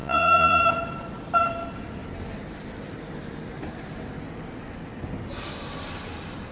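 Kagoshima City tram setting off: a bell rings in two short fluttering bursts in the first two seconds, then the tram's steady low running rumble, with a rush of air hiss about six seconds in.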